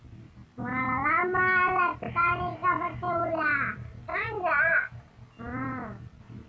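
A boy's voice in long, drawn-out wailing cries with gliding pitch: a long bout starting just over half a second in, then two shorter ones with brief pauses between.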